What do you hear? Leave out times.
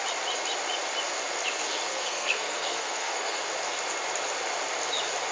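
Outdoor ambience.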